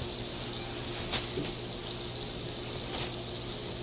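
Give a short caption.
Thin plastic shopping bag crinkling in short bursts as a cat paws and bites at it, over a steady low hum.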